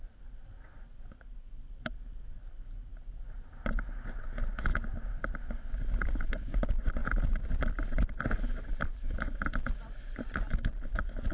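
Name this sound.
wind noise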